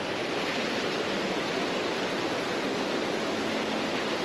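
Shallow river water rushing steadily over a low weir and rocks, close by.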